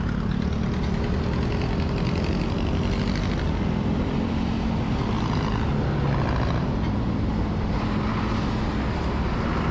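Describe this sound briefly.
Yamaha Aerox 155 scooter riding steadily through traffic at about 40 km/h: wind rushing over the microphone, with the engine's even hum underneath and passing traffic around it.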